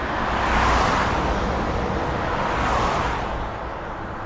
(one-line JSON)
{"title": "Ringaudai, Lithuania - Highway traffic, side rails", "date": "2020-03-19 20:00:00", "description": "Composite stereo field and dual contact microphone recording of highway traffic. Contact microphones capture droning and reverberating side rails, as the cars and trucks are passing by. Recorded with ZOOM H5.", "latitude": "54.88", "longitude": "23.82", "altitude": "74", "timezone": "Europe/Vilnius"}